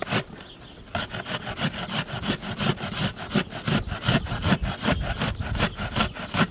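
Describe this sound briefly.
A vegetable grated by hand on a metal box grater into a bowl.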